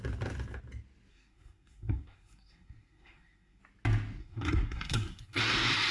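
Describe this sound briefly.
Sencor Nutri Blend 1000 W personal blender: a few knocks and clatters of the plastic cup being handled.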